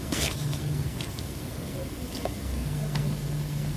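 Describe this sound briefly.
Paper label stickers being handled and slid over one another on a table: several short paper rustles and scrapes.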